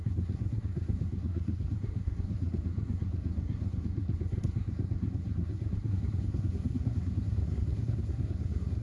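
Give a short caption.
Suzuki SV650 V-twin with a carbon M4 exhaust idling steadily.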